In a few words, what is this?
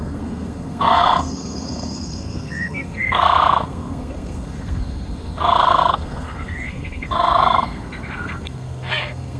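bird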